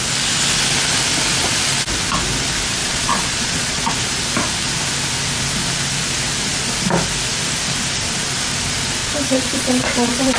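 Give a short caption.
Lobster, shrimp and scallops sizzling on the grill plate of an electric hot pot and grill, a steady hiss of searing.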